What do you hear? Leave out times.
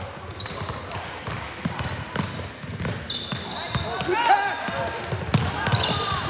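Indistinct voices of players and spectators calling out in a large, echoing gym, with the thuds of a basketball being dribbled on the hardwood floor.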